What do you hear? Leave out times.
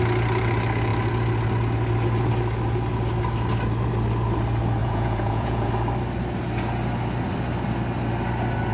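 JCB 3DX backhoe loader's diesel engine running under work as it digs and loads mud, a steady low drone that dips briefly a few times.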